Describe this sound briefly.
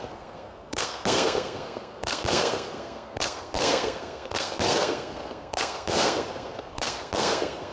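A 36-shot, 20 mm "Super Bomb" firework cake firing.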